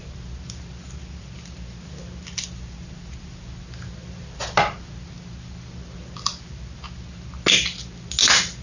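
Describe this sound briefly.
Slime being handled and mixed by hand, making irregular short sharp pops and snaps, about a dozen, a few of them loud.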